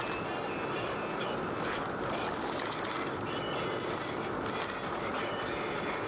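Car driving at low speed, heard from inside the cabin: a steady rush of engine and tyre noise, with a few light clicks or rattles.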